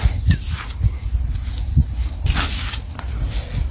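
Gloved hand scraping and pulling loose ashy soil away from a buried glass bottle: faint, irregular crunching and rustling, with a few small knocks, the sharpest about halfway through.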